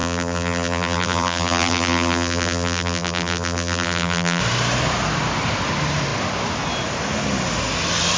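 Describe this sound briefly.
Steady road traffic going round a roundabout: cars, vans and minibuses pass one after another with engine and tyre noise.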